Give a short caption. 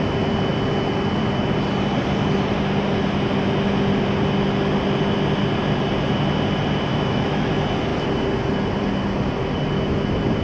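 E7 series Shinkansen train standing at the platform, its onboard equipment giving a steady hum of several held tones over an even rush of noise.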